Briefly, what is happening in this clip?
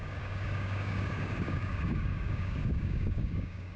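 A vehicle driving past on a snow-covered road.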